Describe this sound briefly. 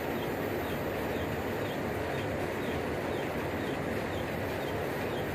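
Steady rushing hum of running shop equipment.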